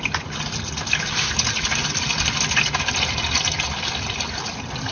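Old automatic transmission fluid from a Mazda Skyactiv 6-speed automatic pouring in a thin, steady stream from the open drain hole into a catch pan, a continuous splashing trickle.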